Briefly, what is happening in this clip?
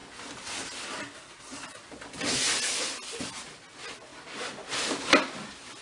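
A cardboard box being opened and handled.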